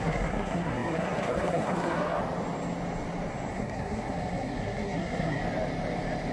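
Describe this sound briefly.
Fire engine's diesel engine idling with a steady low hum under constant outdoor noise.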